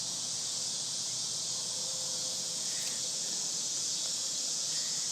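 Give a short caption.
Steady high-pitched chorus of insects, with a couple of faint clicks.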